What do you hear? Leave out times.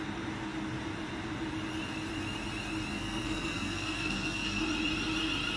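London Northwestern Railway Class 350 Desiro electric multiple unit pulling out of the platform.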